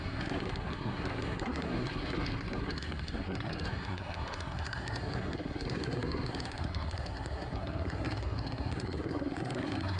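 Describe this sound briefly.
Motorcycle engine running at low speed on a snowy gravel track.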